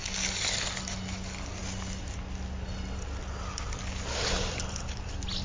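Dry leaf litter and clothing rustling and crackling as a person crouched on the forest floor shifts about, with a steady low hum underneath.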